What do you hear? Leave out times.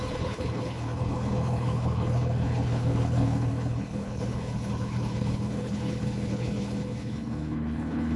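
Car engines as cars drive off one after another; one revs hard.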